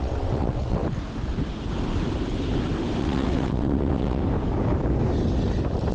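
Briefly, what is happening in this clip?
Strong wind buffeting the microphone, with surf washing on the beach underneath.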